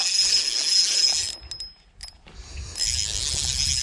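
Insects trilling steadily in a high, even buzz, over a low rumble of rod-and-reel handling while a spinning reel is cranked against a hooked trout. Everything cuts out for about a second in the middle, with two light clicks.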